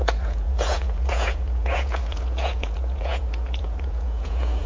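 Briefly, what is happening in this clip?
Close-miked eating of soft braised pig tail, meat already coming off the bone: irregular wet lip smacks, sucking and chewing. A steady low hum runs underneath.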